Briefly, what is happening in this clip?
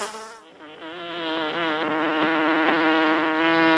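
Honey bees buzzing en masse: a dense, steady droning hum with a clear pitch.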